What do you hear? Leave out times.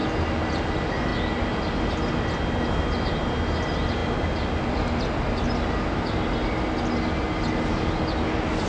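KiHa 20 diesel railcar pulling away into the distance: a steady low engine drone.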